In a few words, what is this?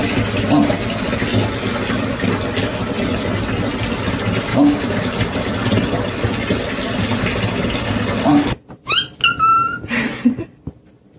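running water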